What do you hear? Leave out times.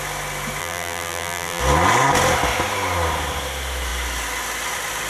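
2018 Audi RS5's 2.9-litre twin-turbo V6 idling, heard at the exhaust tip.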